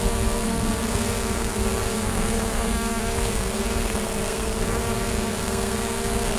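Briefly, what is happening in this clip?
DJI Mavic drone's motors and propellers whining steadily in flight, a pitched hum that wavers slightly up and down over a constant hiss.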